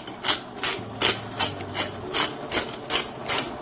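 Black pepper being ground in a handheld glass pepper grinder: the twisting grinder head makes a steady run of short rasps, about three a second.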